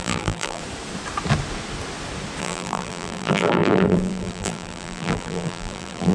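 A couple of sharp clicks near the start, then a loud scraping slide lasting under a second about three and a half seconds in, as parts of the truck are handled during the service.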